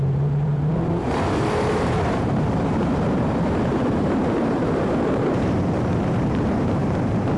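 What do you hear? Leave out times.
Dodge Charger Pursuit's 5.7 Hemi V8 exhaust through Classic Muffler Power Sticks with no resonators: a steady low drone at low revs.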